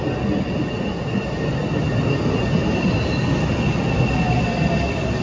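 MBTA Orange Line subway train pulling into an underground station and braking to a stop: a steady rumble of wheels on rail with a high wheel squeal, and a falling whine about four to five seconds in as it slows.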